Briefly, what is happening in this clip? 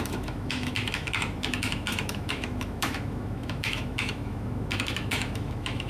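Continuous fast typing on a 1998 HCL mechanical keyboard with Cherry MX Black switches: linear, non-clicky keys striking in quick succession, with a few short pauses.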